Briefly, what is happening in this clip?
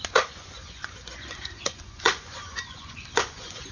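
Cleaver chopping water snake into pieces on a round wooden chopping block.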